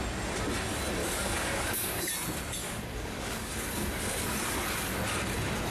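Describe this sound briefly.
Loaded coal hopper cars of a freight train rolling past close by: a loud, steady rumble and clatter of steel wheels on the rails.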